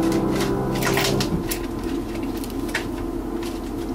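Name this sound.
piano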